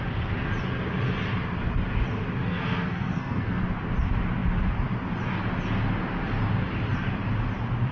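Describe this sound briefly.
Outdoor town ambience.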